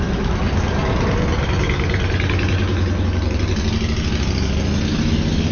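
Motor vehicle engine running close by, a steady low rumble over street noise.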